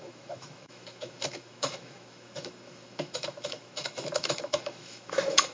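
Typing on a computer keyboard: a run of separate key clicks at an uneven pace, coming faster in the last couple of seconds.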